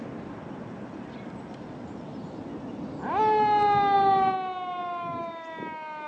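Fire engine approaching with a low engine and road rumble. About three and a half seconds in, its siren winds up quickly and then winds slowly down in pitch.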